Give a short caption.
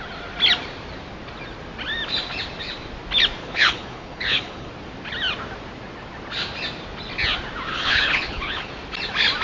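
Birds chirping and calling: many short chirps in quick clusters, with brief lulls between bouts.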